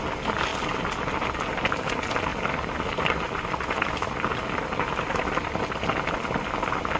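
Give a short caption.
Pot of clam knife-cut noodle soup (kalguksu) boiling hard: a steady, dense bubbling and popping of the broth.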